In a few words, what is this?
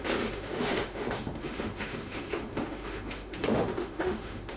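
cardboard box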